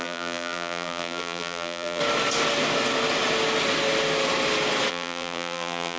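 Sendai Subway 1000N-series electric train running, heard from inside the car: a steady rumble with a motor whine of several tones that slowly falls in pitch as the train slows.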